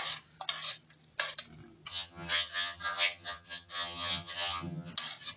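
Metal spoon stirring and scraping a thick tomato-and-onion sauce in a steel pot, in quick, irregular strokes, over a steady low hum.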